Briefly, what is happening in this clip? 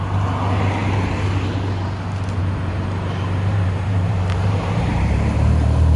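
Ferrari 458 Speciale Aperta's naturally aspirated V8 idling steadily.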